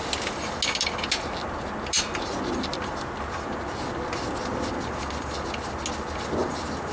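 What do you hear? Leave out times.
Scattered light clicks and taps of hand work fitting a cover plate over the rear freeze plug hole of a Cummins 6BT engine block.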